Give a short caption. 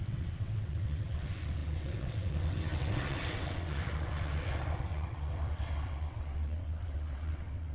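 Jet airliner engines.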